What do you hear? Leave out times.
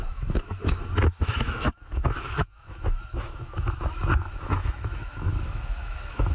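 Wind rumbling on the microphone of a handheld camera, with many sharp knocks from handling.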